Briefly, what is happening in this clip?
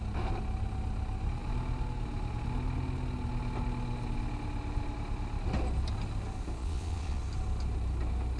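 Belarus MTZ tractor running as it pulls a round baler, with the loud, dense noise of the baler taking in and rolling hay.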